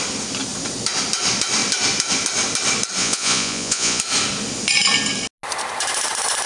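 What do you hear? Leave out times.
Hammer striking a red-hot steel gauntlet plate over a stake in quick, steady blows, raising the sheet from the hand toward the wrist.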